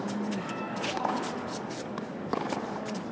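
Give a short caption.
Tennis rally on an indoor hard court.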